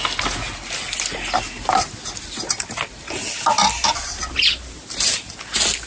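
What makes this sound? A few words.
dishes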